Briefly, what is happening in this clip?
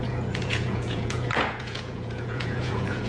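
Sesame seeds sprinkled from a small plastic bag onto a plate: faint crinkling of the bag and light scattered ticks.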